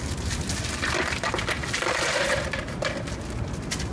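Ice cubes rattling out of a plastic bag into a plastic bucket, with the bag crinkling, in two clattering pours about a second and two seconds in.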